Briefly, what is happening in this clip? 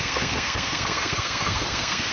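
Whitewater of a mountain stream cascading down a rocky chute: a steady rushing noise.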